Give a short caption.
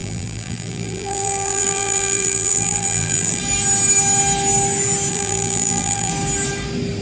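Double-spindle CNC router running, its two electric spindles cutting a wood board: a steady high whine over a low rumble.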